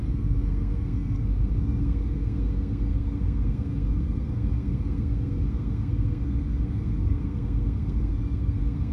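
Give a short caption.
Boeing 737-900ER cabin noise on final approach: a steady rush of airflow and CFM56-7B engine noise heard from inside the cabin, with a constant low hum.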